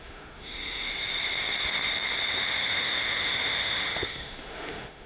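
A long draw on an e-cigarette: air hisses through the atomizer with a steady whistle for about three and a half seconds, then a soft exhale of the vapour.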